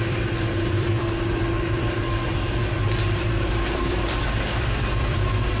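Steady low machinery hum on a frigate's bridge. A faint steady tone over it drops out about four seconds in and comes back slightly higher near the end, and there are a few faint clicks.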